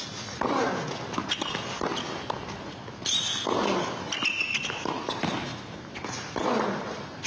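Tennis rally on a hard court: sharp knocks of the ball off the rackets and the court, irregular, roughly one every half second, with a few short high squeaks in between.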